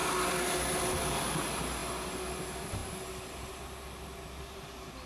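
Class 172 Turbostar diesel multiple unit running past close by and drawing away: diesel engine and wheel rumble with a steady high whine, slowly fading. A single short knock sounds near the end.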